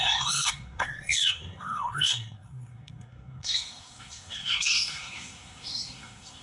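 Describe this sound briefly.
Indian ringneck parakeet calling.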